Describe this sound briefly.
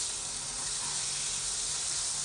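Ribeye steak sizzling in hot olive oil in a nonstick frying pan, a steady high hiss.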